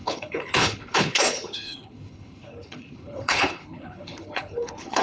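Plastic clicks and knocks as the waste toner container of a Canon imageRUNNER 2525/2530 copier is unlatched and pulled out of the machine: about half a dozen sharp knocks, with a brief pitched squeak a little after a second in.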